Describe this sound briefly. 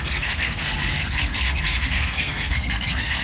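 A large flock of gulls calling all at once, a dense, continuous din of squealing cries. A steady low rumble runs underneath.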